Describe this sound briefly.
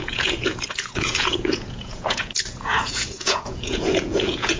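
Close-miked chewing of Korean jeon, pan-fried battered pancakes: a steady run of short clicks and crackles.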